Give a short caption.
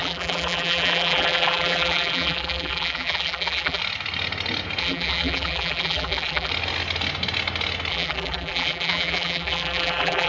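The small electric motor and gear drivetrain of a 1/35-scale micro RC crawler whine as it drives, and the pitch rises and falls with its speed.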